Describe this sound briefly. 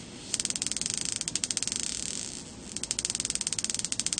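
Crackle of tiny static sparks jumping from a high-voltage charged metal tip to an LED's wire lead, fed by a negative ion generator. A fast train of sharp ticks comes in runs.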